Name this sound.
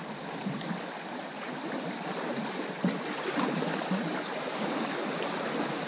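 river rapids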